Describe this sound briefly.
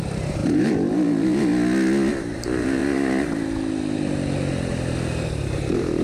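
Yamaha motocross bike's engine revving up and dropping back again and again as it is ridden around a dirt track.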